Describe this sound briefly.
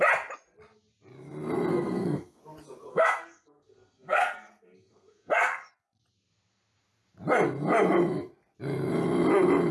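Miniature poodle barking at a postman: a string of short, sharp, high-pitched barks, about nine in all, with longer, lower stretches of sound between them. The barks are high in tone because the dog is small and can't do the deeper tones.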